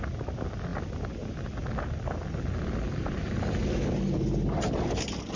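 Ram Power Wagon pickup's HEMI V8, towing a trailer, driving past on soft beach sand: the engine swells to its loudest as the truck passes close about three and a half seconds in, with a spell of sharp clicking and hiss as the wheels go by, then fades. Wind buffets the microphone throughout.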